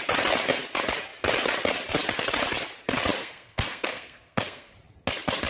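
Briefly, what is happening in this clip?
A pack of small match-type firecrackers (petasan korek) going off on the ground in runs of rapid crackling bangs. There are a few short lulls.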